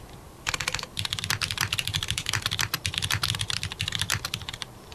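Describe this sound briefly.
Fast continuous typing on a Keycult No. 2/65 mechanical keyboard with a brass plate, GMK keycaps and retooled linear Cherry MX Black switches, keystrokes clacking in steady runs broken by a few brief pauses. The builder says the stabilizers and some centre switches still have some spring and stabilizer ping.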